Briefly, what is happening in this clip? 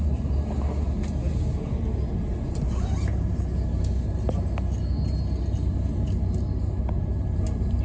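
Steady low rumble of a passenger train heard from inside the carriage as it runs along the track.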